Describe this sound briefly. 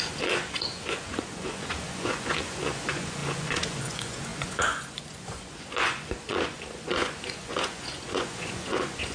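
A person chewing pieces of dry chalk bar.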